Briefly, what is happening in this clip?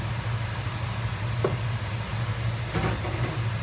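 Shrimp and scallops sizzling and simmering in sauce in a wok, an even hiss with scattered small pops, over a steady low hum.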